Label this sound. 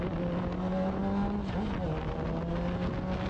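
motorcycle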